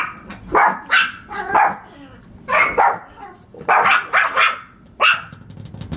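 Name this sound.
dog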